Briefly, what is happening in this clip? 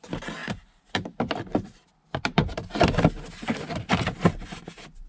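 Hard plastic steering-column cover being worked into place over a 2008 Chevy Silverado's steering column: irregular clicks, knocks and scraping of plastic trim against plastic.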